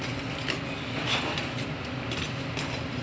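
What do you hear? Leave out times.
Scattered metallic clinks and knocks of metal tongs working lumps of charcoal in a charcoal grill, over a steady background hum.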